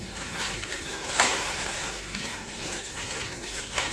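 Plastic courier mailer bag rustling and crinkling as it is torn open by hand, with louder crackles about one and a half seconds in and again near the end.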